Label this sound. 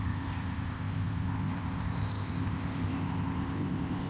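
vehicle engine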